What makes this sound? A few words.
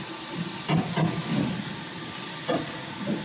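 steam locomotive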